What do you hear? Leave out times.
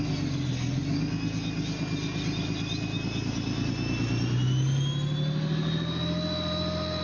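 Challenger armoured recovery vehicle's V12 diesel engine and tracks as it manoeuvres, with a high whine over the engine.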